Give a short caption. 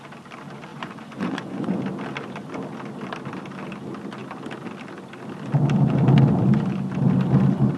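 Steady rain with drops ticking on a hard surface close by, and rolling thunder from a big lightning strike.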